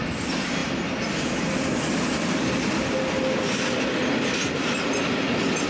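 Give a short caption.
A long freight train of covered sliding-wall wagons passes close by: a steady rumble and clatter of wheels on the rails, with a faint squeal.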